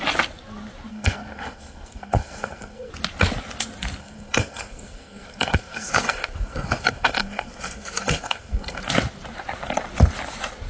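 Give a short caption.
Shovels and a hoe digging into dry dirt.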